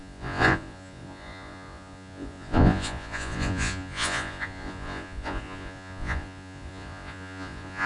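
A car door slammed shut about two and a half seconds in, the loudest sound, with a lighter click before it and a string of small clicks and rattles after it as keys and gear are handled.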